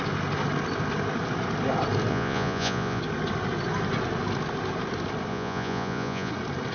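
A vehicle engine running steadily at idle.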